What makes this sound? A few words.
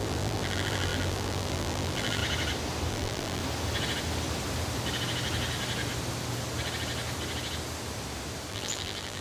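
animal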